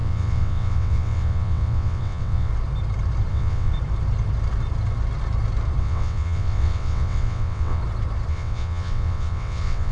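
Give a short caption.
Light single-engine propeller plane's piston engine running at low power while taxiing, heard from inside the cockpit, with scattered rattles and knocks from the airframe rolling over rough dirt ground.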